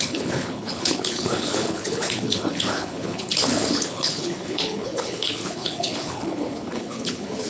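Close-up mukbang eating sounds: chewing and lip smacking, with many small, irregular wet clicks.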